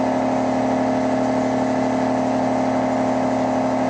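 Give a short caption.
Brother TC225 BT30 CNC mill taking a deep face cut in medium carbon steel with a 2.5-inch six-insert carbide face mill: a loud, steady machining sound made of several tones together.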